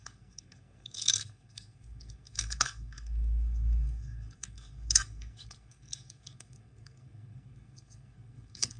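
Utility-knife blade prying apart the snap-fit plastic case of a small Bluetooth audio receiver: several sharp clicks and crunches as the case's clips give, with a low rumble of handling in between.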